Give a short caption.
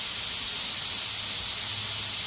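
A steady high hiss like sizzling, unchanging throughout.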